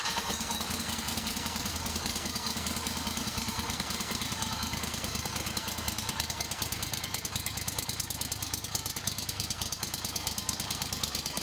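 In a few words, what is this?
mud motor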